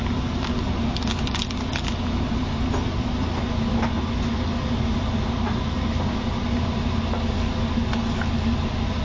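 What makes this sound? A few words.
deep fryer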